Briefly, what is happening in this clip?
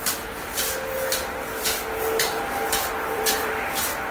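Handheld Shaker training tube being circled around the head.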